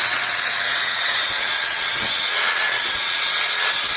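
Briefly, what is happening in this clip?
Cordless angle grinder with a flap disc running and grinding the rough cut edge of a galvanized steel repair panel: a steady high whine over a dense grinding hiss that shifts as the disc works along the edge. It is taking off the furry burrs and some of the zinc coating back to bare metal before welding.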